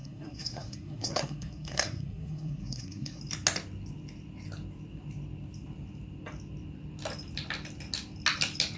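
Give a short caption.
A cat crunching dry kibble from a plastic feeder bowl: irregular sharp crunches and clicks, some single and some in quick clusters. A steady low hum runs underneath.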